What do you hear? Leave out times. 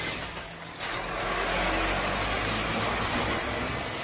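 Scania R440 tipper truck's 13-litre straight-six diesel running on the road, with heavy wind and road noise from an outside-mounted camera.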